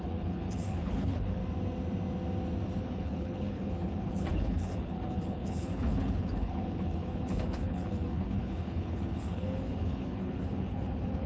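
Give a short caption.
Caterpillar 320D2 hydraulic excavator working, heard from inside the cab: the diesel engine runs steadily under load with the hydraulics, and now and then short knocks and scrapes come from the toothed bucket digging into soil and stones.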